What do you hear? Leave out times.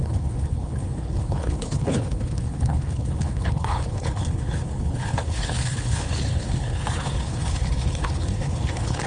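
Food frying in a pan on a camp stove: a steady low rush from the burner with faint sizzling, and a few sharp clicks of metal tongs against the pan.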